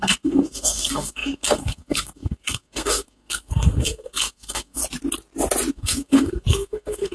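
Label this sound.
chewing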